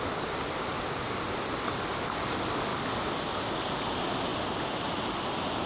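River rapids: whitewater rushing steadily over rocks, with one faint click about one and a half seconds in.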